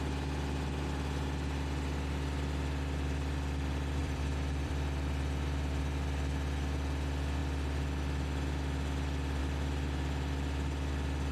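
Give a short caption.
Engine of a 2002 JLG 660SJ telescopic boom lift running steadily at a constant speed while the boom is being worked.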